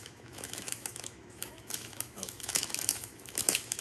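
Crinkly popcorn snack bag rustling and crackling as it is gripped at the top and pulled open by hand, with irregular crackles and a few louder ones near the end.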